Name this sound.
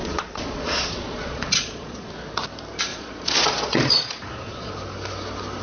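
mixing bowl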